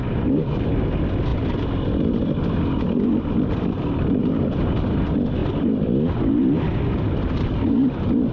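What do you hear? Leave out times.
Dirt bike engine ridden hard off-road, revving up and dropping off again and again as the rider accelerates, shifts and brakes, with scattered knocks throughout.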